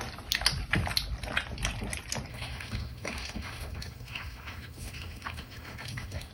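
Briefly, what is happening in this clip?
A litter of young puppies lapping and chewing food from a muffin tin: a faint, constant patter of small wet clicks and smacks.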